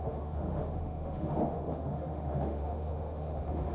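A steady low engine rumble with an even hum and a faint noisy haze, with faint voices under it.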